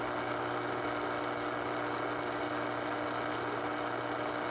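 Intex 635T cartridge filter pump running, recorded up close: a steady electric-motor hum that holds even throughout.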